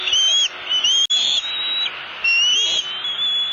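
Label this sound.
bald eagle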